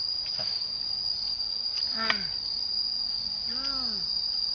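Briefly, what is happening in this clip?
A steady high-pitched insect trill running without a break.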